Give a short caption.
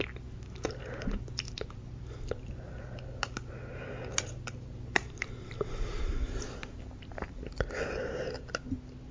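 ASMR mouth sounds: an irregular, fairly quiet run of small sharp clicks and smacks from the lips and tongue, with soft breathy patches between them.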